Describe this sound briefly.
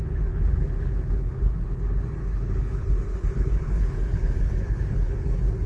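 Car driving, heard from inside the cabin: a steady low rumble of engine and tyres on the road.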